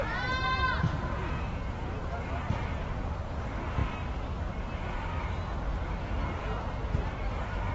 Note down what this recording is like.
a mild september afternoon. ambience in the heart of the housing estate, jet, kinds playing during classes break.